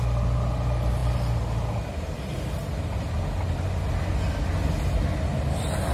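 Low, steady rumble of an Indian Railways electric locomotive and its passenger train approaching along the track.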